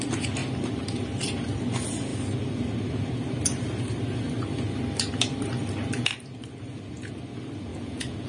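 Close-up eating sounds of meatball noodle soup: wet, squishy mouth noises with scattered sharp clicks of a soup spoon against the bowl. A steady low background noise runs underneath and drops in level about six seconds in.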